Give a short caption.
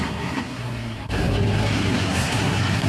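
Lifted mega truck's engine running and revving in several rises and falls as its giant tyres climb onto and roll over a jet ski hull, with scattered cracks and crunches of the hull breaking under the wheels.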